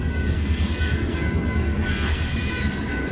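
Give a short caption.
Railroad tank cars rolling past over a grade crossing, with the wheels rumbling and clattering, while the crossing's warning bell rings steadily.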